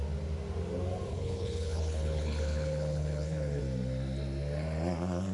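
Toyota GR Yaris Rally1 rally car's turbocharged four-cylinder engine running at low revs; the revs dip about four seconds in and then climb again.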